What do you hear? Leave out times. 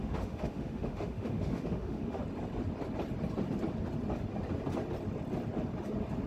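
Metre-gauge Nilgiri Mountain Railway passenger coaches running along the track, wheels clattering steadily over the rail joints, heard from an open carriage window.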